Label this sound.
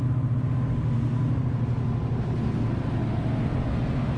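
outboard motor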